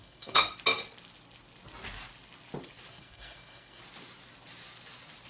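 Metal spoons clink sharply against a wok twice, about half a second apart, each strike ringing briefly, with a lighter click a couple of seconds later. Fried rice sizzles faintly in the wok on the gas burner throughout.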